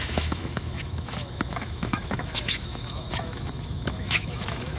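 A tennis ball struck sharply by a racquet close by, then a rally on an outdoor hard court: fainter racquet hits and ball bounces, with tennis shoes scuffing and squeaking as a player runs.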